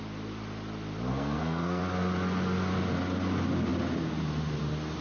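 Side-by-side UTV engine running steadily, then revving up about a second in and holding higher revs as the machine churns through muddy water, with splashing over the engine note.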